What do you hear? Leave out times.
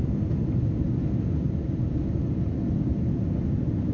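Boeing 787-9 cabin noise during the climb after take-off, heard inside the cabin over the wing: a steady low rumble of the engines and rushing air, with a few steady low hums underneath.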